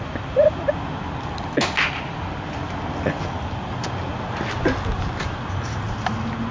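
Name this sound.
toy gun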